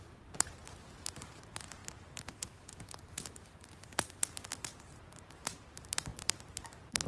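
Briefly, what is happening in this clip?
Small twig campfire crackling and popping with many sharp snaps.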